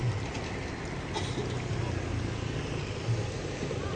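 Chicken pieces deep-frying in a wok of hot oil over a gas burner: a steady sizzle, with voices and street noise behind it.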